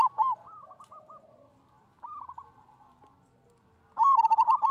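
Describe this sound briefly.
Zebra dove (perkutut) cooing.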